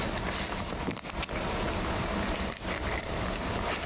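Paper cards rustling and crinkling as they are handled close to a microphone, with a few sharper crackles.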